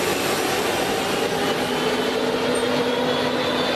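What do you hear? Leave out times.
Slovak class 263 electric locomotive with its passenger coaches: first rolling in with a steady high squeal of the wheels or brakes as it slows.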